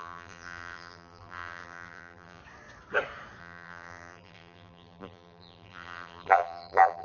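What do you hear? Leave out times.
A dog barking.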